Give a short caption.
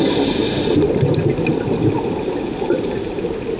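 Diver's scuba exhaust bubbles heard through an underwater camera housing.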